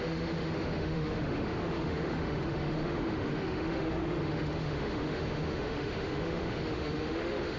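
SYMA quadcopter's electric motors and propellers whirring loudly from close by, a steady buzzing whine whose pitch wavers up and down as the throttle changes.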